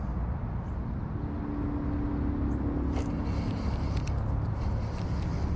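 Steady low rumble of road traffic, with one vehicle's engine hum held at a steady pitch for a couple of seconds in the middle, and a few faint clicks around the middle.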